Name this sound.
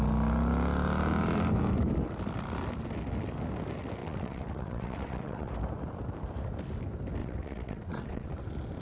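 motorcycle engine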